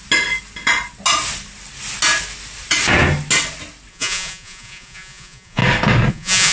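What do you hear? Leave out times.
Stainless steel cooking pots clanking and a spoon scraping against metal as chicken stock is tipped from one pot into a pot of tomato stew.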